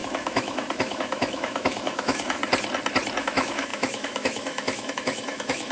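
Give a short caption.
3D-printed single-cylinder four-stroke compressed-air engine running steadily.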